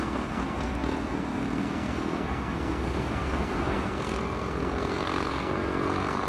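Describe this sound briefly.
Boeing 767 airliner's jet engines on final approach.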